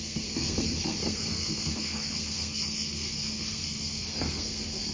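Steady high-pitched chorus of chirping insects.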